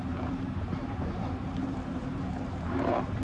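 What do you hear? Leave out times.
Cornstarch crunching and squeaking as a gloved hand squeezes and crumbles handfuls of it in a glass bowl.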